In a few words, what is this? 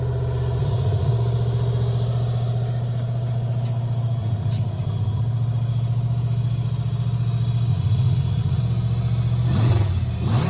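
V8 engine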